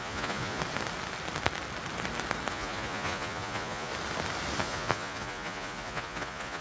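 Steady rain falling, with many individual drops tapping sharply close by at irregular moments.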